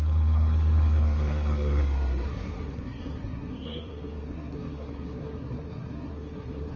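Steady low electrical hum of a stationary double-deck electric suburban train at the platform; a deeper drone cuts out about two seconds in and comes back near the end.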